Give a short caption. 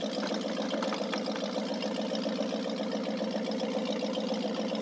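A 1981 Donzi speedboat's Volvo Penta V8 engine idling steadily.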